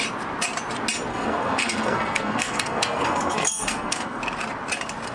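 Irregular clicks and knocks of metal being handled, from a small spanner working the fittings of a compact camping stove.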